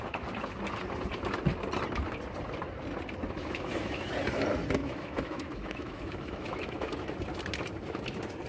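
Heavy rain mixed with hail pelting the fifth-wheel RV, a dense steady hiss full of small ticks, with a couple of sharper knocks about one and a half seconds in and near the end.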